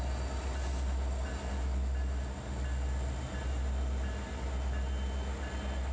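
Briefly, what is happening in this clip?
EMD diesel locomotives of a freight train (an SD90/43MAC, an SD70M-2 and a GP60) rolling past at close range with a steady deep engine rumble and wheel noise. A grade-crossing bell dings over and over.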